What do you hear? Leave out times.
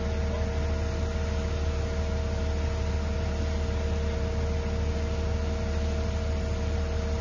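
Fire engine running at a building fire.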